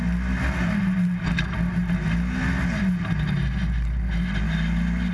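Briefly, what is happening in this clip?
2015 Polaris RZR XP 1000's parallel-twin engine running hard while racing.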